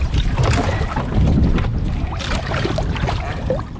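Wind rumbling on the microphone aboard a small fishing boat at sea, with scattered faint clicks and knocks.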